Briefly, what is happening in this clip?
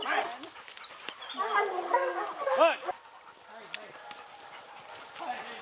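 Hunting hounds held back on leads, whining and bawling on and off.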